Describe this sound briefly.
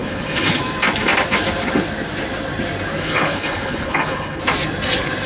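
Soft clicks, knocks and cloth rustles of a person moving through the positions of prayer on a prayer mat, going from bowing down to kneeling prostration, over a steady low room hiss.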